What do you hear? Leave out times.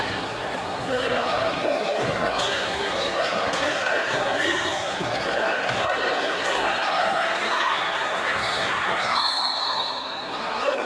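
Basketball dribbling on a hardwood gym floor during a game, under the shouting and chatter of players, coaches and spectators, echoing in a large gym.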